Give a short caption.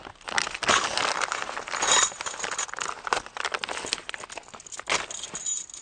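A fabric bag rustling and crinkling as it is handled and unpacked.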